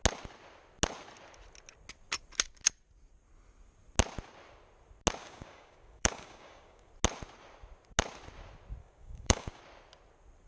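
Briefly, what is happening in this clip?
Glock 17 Gen 4 9mm pistol fired in three strings of about ten shots each.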